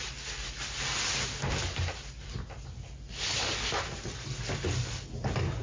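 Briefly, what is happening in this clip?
Clear plastic wrapping rustling and crinkling as it is pulled off a hard-shell suitcase, with a handful of sharp knocks and bumps against the shell.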